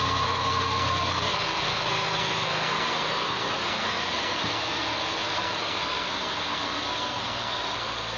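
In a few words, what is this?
car engine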